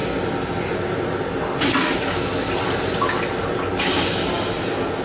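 Water running and dripping into the stainless steel bowl of an M7 railcar toilet over a steady background noise, with one sharp clunk about two seconds in.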